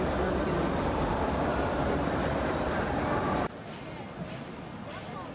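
Crowd noise of many people walking and talking in a large hall, a dense rumble with voices in it, cutting off suddenly about three and a half seconds in to a quieter open-air crowd murmur.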